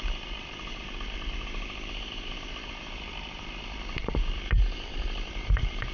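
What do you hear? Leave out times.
Rope being wrapped and knotted around a palm trunk close to the microphone: irregular clicks, knocks and rubbing from rope, gloves and climbing hardware, over a steady high hiss.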